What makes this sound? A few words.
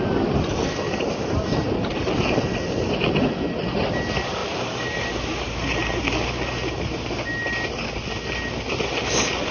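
wind noise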